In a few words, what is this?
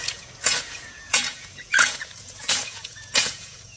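chopping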